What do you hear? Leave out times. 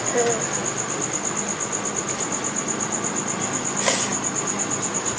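A cricket trilling steadily in a fast, even pulse throughout.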